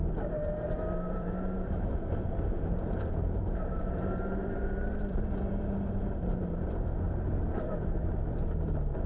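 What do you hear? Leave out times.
Toyota Celica rally car's engine heard from inside the cabin at stage pace, revving up and down as it accelerates, shifts and slows between corners, its pitch rising and falling again and again.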